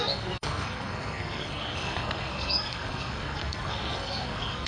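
Several birds chirping and whistling in short calls over steady outdoor background noise, with one sharp click near the end. The sound cuts out for an instant about half a second in.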